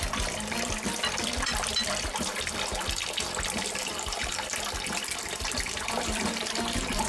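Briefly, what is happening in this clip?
Freshly pressed grape juice running and splashing in a steady watery rush.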